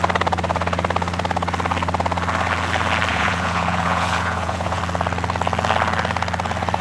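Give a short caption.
An aircraft passing: a steady engine drone with a wide rushing noise.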